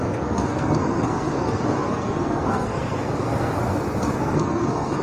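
Steady background din of street traffic, an even rumble and hiss with no distinct events.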